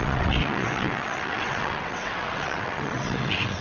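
Road noise from a vehicle passing on the highway, a steady rush of engine and tyres that eases off over the first couple of seconds, with faint high chirps above it.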